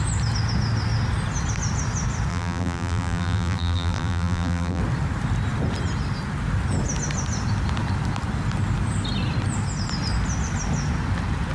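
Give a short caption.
Small birds chirping, many short high calls repeated on and off, over a steady low outdoor rumble.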